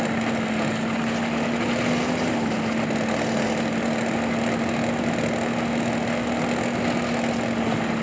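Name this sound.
vehicle engine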